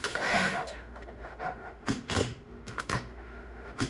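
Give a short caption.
Fingerboard being popped, flicked and landing on a tabletop in repeated laser flip attempts.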